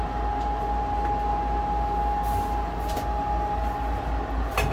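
A steady low rumble with a constant thin hum, as of running machinery, and a few faint clicks, the sharpest just before the end.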